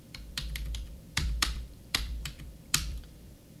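Keystrokes on a computer keyboard: about a dozen quick, irregular clicks, fairly quiet.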